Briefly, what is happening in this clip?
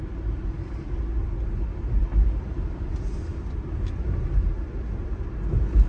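Car cabin noise while driving.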